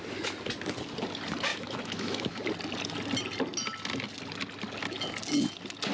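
A fluke anchor on chain and rope being hauled up out of the water at a pontoon boat's stern, trailing weeds: water splashing and dripping off it, with the chain clinking and scattered knocks against the deck. This is the back anchor being retrieved after it dragged along the bottom.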